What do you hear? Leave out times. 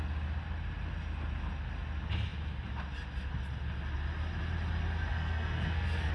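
Heavy tracked all-terrain vehicle's diesel engine running with a steady low rumble, a few short knocks over it, growing a little louder late on.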